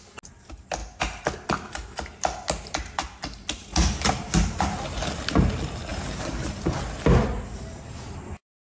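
Wire balloon whisk stirring egg yolks into a whipped mixture in a glass bowl, its wires tapping and clinking against the glass about two to three times a second. From about three and a half seconds in, the stirring thickens into a scraping swish with a few louder knocks, the loudest near the end, then the sound cuts off suddenly.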